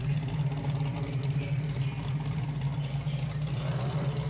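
Early-1970s Ford Mustang Mach 1's V8 idling with a loud, steady low rumble.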